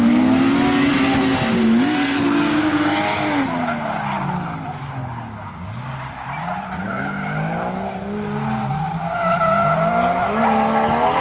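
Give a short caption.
Drift cars sliding in tandem, their engines revving up and down as the throttle is worked, with tyres squealing and skidding.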